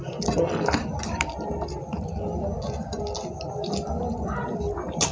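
Close-up eating sounds: chewing, with soft wet squishes and small clicks of fingers working rice and curry on a plate.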